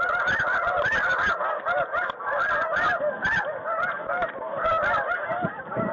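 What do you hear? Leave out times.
A flock of snow geese calling over the decoys.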